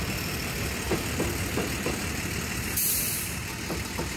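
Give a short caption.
Norfolk Southern rock train's hopper cars rolling past a road crossing: a steady low rumble of steel wheels on rail, with scattered faint clicks from the wheels crossing rail joints.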